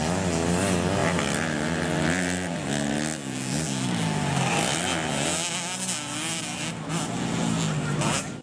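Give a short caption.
Dirt bike engines racing on a dirt track, several at once, their pitch rising and falling as the riders rev up and back off.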